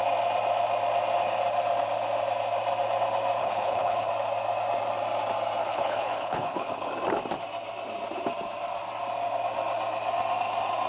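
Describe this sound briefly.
Unimat 3 mini lathe running steadily, its small motor and belt drive humming while it turns a cast-iron camshaft blank.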